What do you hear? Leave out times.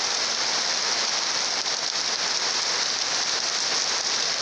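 Heavy rain pouring steadily on sheet-metal (lámina) roofs, a dense, even rush with no let-up.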